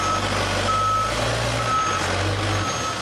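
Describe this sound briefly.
Backhoe loader's diesel engine running with its reverse alarm sounding.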